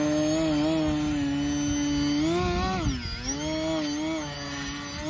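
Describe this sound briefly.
Electric RC plane's motor and propeller whining steadily.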